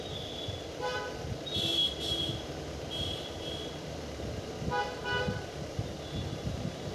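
A horn sounding two short toots, one about half a second in and another about four and a half seconds in, over a steady low rumble.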